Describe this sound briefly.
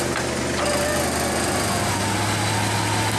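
Off-road 4x4's engine running steadily while the vehicle is winched up a muddy slope, with higher wavering tones over the engine hum.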